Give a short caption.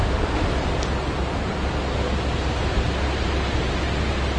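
Steady rush of river water spilling over a low weir, with wind rumbling on the microphone.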